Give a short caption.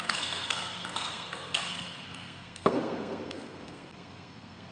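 Table tennis ball clicking quickly back and forth off the table and the players' bats in a rally.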